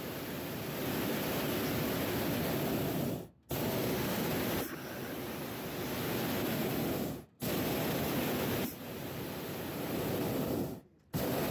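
Hot-air balloon's propane burner firing from the basket during lift-off: a steady roar in long blasts of about four seconds, each stopping abruptly, four times over.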